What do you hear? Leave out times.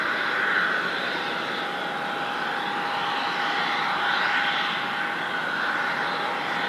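Airliner engines running.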